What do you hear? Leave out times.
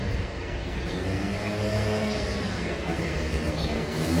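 A motor vehicle's engine running close by, growing steadily louder as it approaches, with its pitch shifting a little as it goes.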